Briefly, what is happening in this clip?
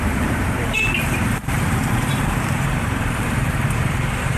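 Steady low rumble of background road traffic.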